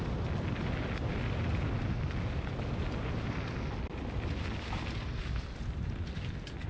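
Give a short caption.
Wind rushing and buffeting over a helmet-mounted camera's microphone, with tyre rumble and rattling from a mountain bike riding fast on a dirt singletrack.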